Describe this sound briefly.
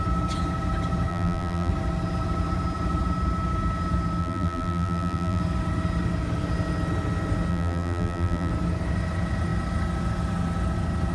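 Helicopter engine and rotor noise heard inside the cabin in steady cruising flight: a constant low rumble with a steady high whine above it.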